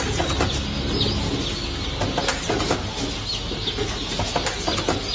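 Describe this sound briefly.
Day-old chicks peeping over and over while held in an automated hatchery vaccination machine. Under the peeps the machine hums steadily.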